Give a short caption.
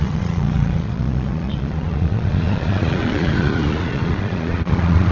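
Street traffic: a steady low rumble.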